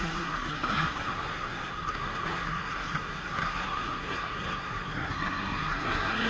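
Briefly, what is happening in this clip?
Several dirt-bike engines running.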